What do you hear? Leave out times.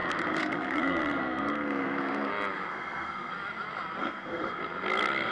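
Honda CRF 250 single-cylinder four-stroke motocross engine heard from onboard, revving up and down again and again as the rider accelerates out of corners and shifts. A few sharp clicks cut in over the engine.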